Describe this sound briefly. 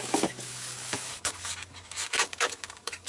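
Food packaging being unwrapped: plastic wrap peeled and torn off a tray of sliced meat, with paper sheets rustling and crinkling, in an uneven run of rips and crackles.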